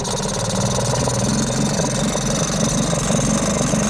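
Tohatsu 3.5 hp two-stroke outboard motor running steadily at low throttle, being warmed up just after a hard, stalling cold start.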